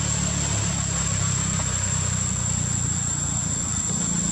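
A low, steady engine-like rumble with a constant high-pitched whine above it.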